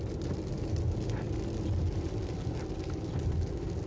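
Road noise inside a car driving on a wet highway: a steady low rumble from engine and tyres that swells about once a second, with faint ticks over it.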